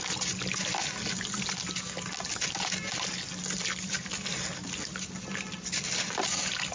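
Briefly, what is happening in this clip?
Hands crumbling soft red dirt into a tub of muddy water, with splashing, sloshing and trickling as the wet chunks break apart and the hands stir the water.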